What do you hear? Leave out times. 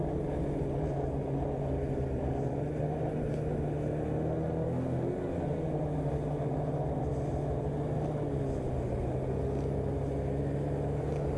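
Snowmobile engine running steadily at cruising speed while being ridden.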